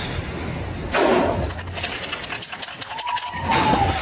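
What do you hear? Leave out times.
Hands rubbing masking tape flat onto a concrete column in quick, regular strokes.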